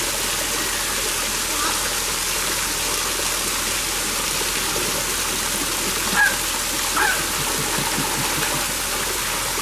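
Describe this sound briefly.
Steady rush of running water, like a stream or small waterfall.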